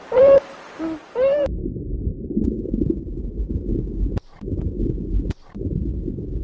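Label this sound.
nutria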